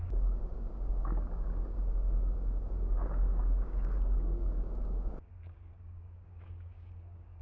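Low wind rumble buffeting the microphone, with a couple of brief water splashes from a snakehead striking at the lure.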